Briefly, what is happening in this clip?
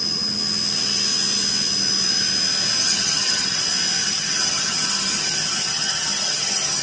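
Ginhong ZX-11 inline high shear mixer, a rotor-stator emulsifying pump driven by an electric motor, running steadily: an even mechanical noise with a constant high whine.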